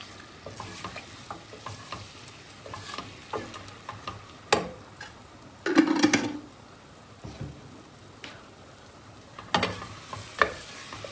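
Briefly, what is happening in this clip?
Wooden spoon stirring tomato paste into fried onions in a stainless steel pot, scraping over a low sizzle, with a few louder knocks.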